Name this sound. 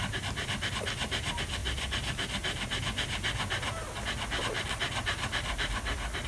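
dog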